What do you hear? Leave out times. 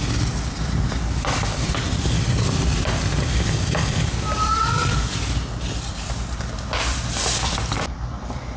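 Thick soapy paste of cleaning products, grated soap and baking soda being stirred and squished, with wet crackling and a few sharp clicks.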